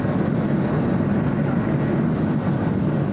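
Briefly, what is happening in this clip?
Boeing 737 jet engines at takeoff thrust heard from inside the cabin, a steady loud roar with the rumble of the wheels on the runway during the takeoff roll.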